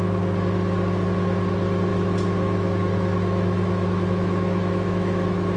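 700-watt microwave oven running, giving a steady electrical hum as it heats a ready meal, with one faint tick about halfway through.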